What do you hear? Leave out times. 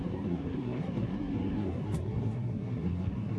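Steady low rumble of an E2 series Shinkansen running at speed, heard inside the passenger cabin.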